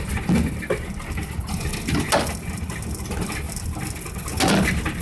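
Low, steady road rumble of a pickup truck driving over a bumpy road, heard from inside its metal bed, with a few knocks and rattles, the loudest about two seconds and four and a half seconds in.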